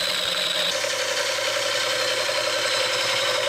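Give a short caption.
A turning gouge cuts dry ambrosia maple spinning on a Laguna wood lathe, making a steady rough hiss of shavings over the lathe's low motor hum.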